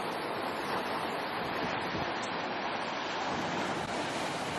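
Ocean surf washing steadily on the shore, with wind on the microphone.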